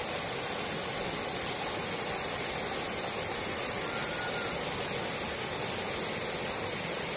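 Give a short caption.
Small waterfall and rocky stream, water rushing steadily over boulders.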